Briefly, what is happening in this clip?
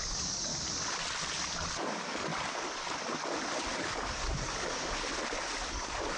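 Creek water splashing and lapping.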